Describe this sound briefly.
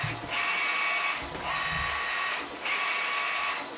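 Garment inkjet printer printing onto a T-shirt.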